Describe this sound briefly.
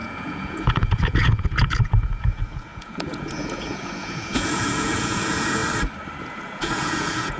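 Scuba diver breathing on an open-circuit regulator underwater.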